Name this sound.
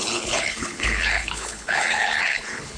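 animal fight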